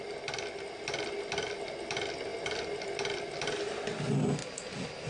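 Small DC drive motor of a Honeywell altitude indicator running on a few volts, turning its gear train and altitude counter drums: a steady whir with regular clicks about twice a second, quite noisy. A short low hum stands out about four seconds in.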